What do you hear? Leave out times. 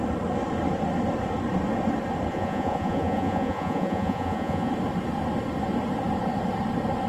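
Mountain stream rushing steadily over small cascades and rocks.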